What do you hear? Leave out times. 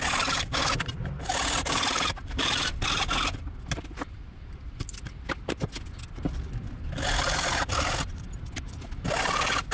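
Hand-held frame saw cutting a clear plexiglass sheet, in runs of quick back-and-forth strokes broken by short pauses.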